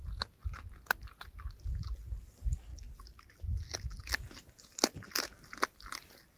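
A dog chewing raw pike scraps, with irregular sharp crunches between softer chewing.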